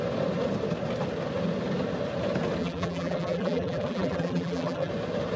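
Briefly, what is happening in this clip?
Railroad speeder (motorized track car) running along the track.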